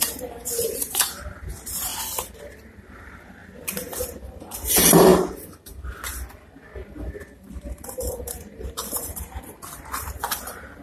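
Scissors cutting red craft paper in a series of short snips, with paper rustling between them. A single sharper click about five seconds in is the loudest sound.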